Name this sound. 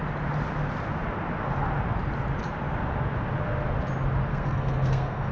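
background noise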